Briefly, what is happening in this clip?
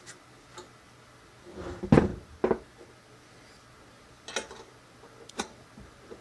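Scattered knocks and clicks of metal parts being handled on a wooden workbench as a DC motor is fitted into the motor clamp of a small drill press.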